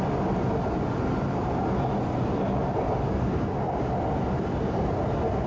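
Shanghai Metro Line 9 train running at speed, heard from inside the carriage: a loud, steady rumble of wheels and running gear with a faint steady hum in it.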